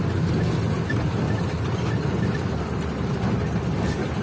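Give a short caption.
Truck engine running steadily as the truck drives along, heard from inside the cab.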